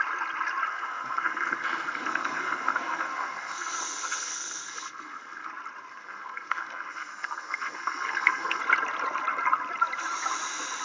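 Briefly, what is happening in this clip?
Scuba regulator breathing heard underwater.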